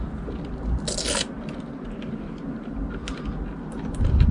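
Handling noise: a brief crunchy rustle about a second in, then scattered light clicks and a low thump near the end.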